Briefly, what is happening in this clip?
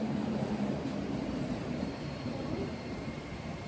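Subway train pulling into the platform.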